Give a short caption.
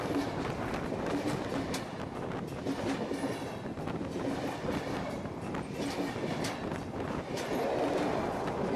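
Level crossing bells ringing with even, repeated strikes.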